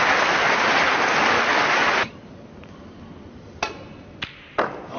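Snooker audience applauding, cut off abruptly about two seconds in. In the quiet that follows come three sharp clicks of snooker balls being struck, and applause rises again near the end.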